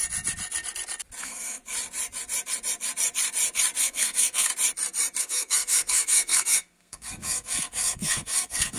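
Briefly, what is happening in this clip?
Hand file scraping in quick, repeated strokes across a knife blank of 5160 leaf-spring steel clamped in a vise, with a few short pauses between runs of strokes.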